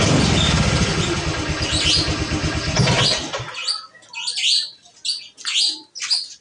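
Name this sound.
scooter engine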